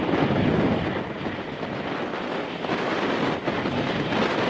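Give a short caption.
Case IH 500 Quadtrac tractor running under load as it pulls an anhydrous ammonia applicator through the field, mixed with wind buffeting the microphone.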